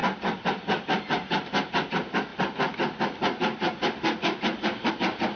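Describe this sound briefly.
Steam locomotive exhaust beats.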